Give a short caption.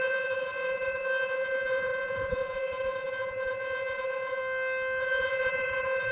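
ACA Screamer S-5 outdoor warning siren sounding a loud, steady tone held at one pitch, a scheduled test of the siren.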